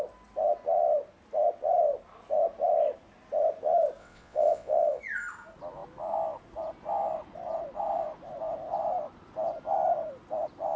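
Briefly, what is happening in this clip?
Spotted dove giving its rapid 'gù' bowing coo.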